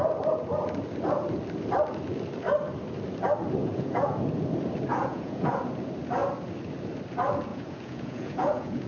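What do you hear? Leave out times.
Steady rain with a long roll of thunder that slowly fades away.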